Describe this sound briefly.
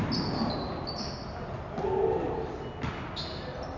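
Basketball dribbled on a hardwood gym floor: a series of sharp bounces at uneven spacing, echoing in the hall, with voices.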